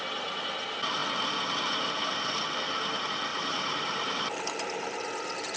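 Pillar drill running and boring through thick steel plate, a steady motor whine with the grinding of the bit cutting. It gets louder about half a second in and turns to a fast rattling near the end.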